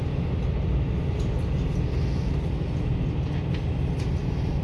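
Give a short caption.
Steady low running rumble of an Echigo Tokimeki Railway ET122-1000 diesel railcar, heard from inside the passenger car as it travels.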